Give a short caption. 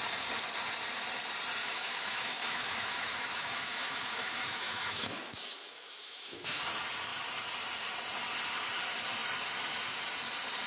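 Bestarc CUT55XP plasma cutter cutting quarter-inch steel plate, turned all the way up: a loud, steady hiss of the arc and compressed air.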